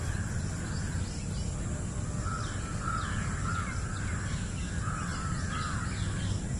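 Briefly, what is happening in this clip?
Crows cawing off and on in an outdoor background, over a steady high-pitched whine.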